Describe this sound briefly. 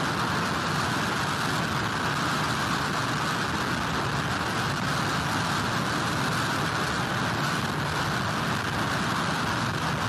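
Hurricane wind and heavy surf: a loud, steady, dense noise that holds an even level throughout with no let-up.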